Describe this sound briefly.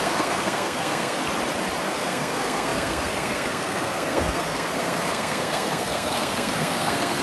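Mountain village river rushing steadily over rocks.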